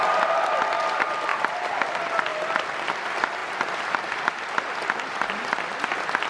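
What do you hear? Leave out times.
Concert audience applauding, steady and sustained, with a few voices calling out from the crowd.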